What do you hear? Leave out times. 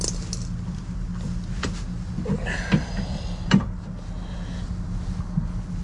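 Metal clicks and knocks from a locking hitch pin being worked into a trailer hitch receiver, a handful of separate strikes spread out, over a steady low hum.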